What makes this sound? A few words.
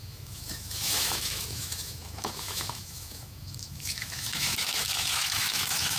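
leaf rustling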